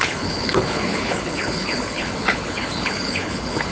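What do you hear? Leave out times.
Steady high-pitched trill of insects.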